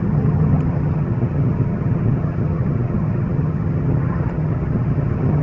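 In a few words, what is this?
car engine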